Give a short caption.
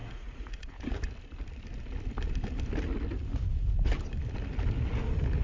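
Mountain bike riding down a dirt singletrack: a continuous low rumble of tyres over dirt and roots, with frequent clicks and rattles from the bike as it goes over bumps.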